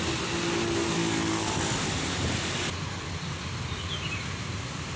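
Diesel engine of a large intercity coach running as it pulls out and drives off, a steady pitched drone. About three seconds in the drone drops away abruptly, leaving an even traffic hum.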